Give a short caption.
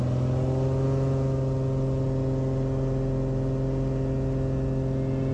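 Single-engine propeller plane's engine and propeller coming up to takeoff power.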